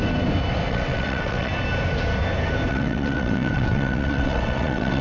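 Steady turbine aircraft noise on an airport apron: a constant low rumble with an even, high-pitched whine that holds the same pitch throughout.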